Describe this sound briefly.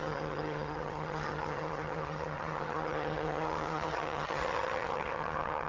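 Road traffic.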